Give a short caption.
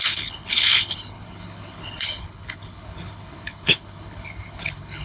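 Metal kitchen tongs peeling charred turmeric leaves off grilled fish.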